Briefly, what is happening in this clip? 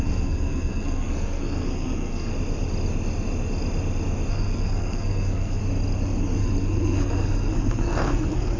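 A train high up the mountain slope, heard as a steady low rumble.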